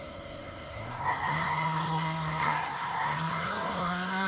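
Brushless MM2212D electric motor spinning a model plane's propeller at part throttle: a steady whine that steps up in pitch about a second in, then climbs slowly.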